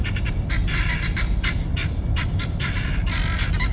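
A flock of domestic guinea fowl calling: many short, harsh calls overlapping, several a second, over a steady low rumble.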